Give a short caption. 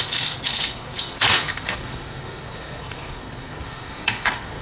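Plastic Pyraminx puzzle being turned rapidly by hand.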